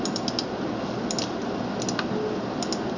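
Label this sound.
computer mouse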